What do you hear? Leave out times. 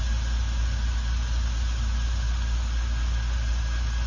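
Combine harvester and tractor engines running steadily while the combine unloads grain into a tractor-drawn trailer: a constant drone with a deep rumble and a faint high whine.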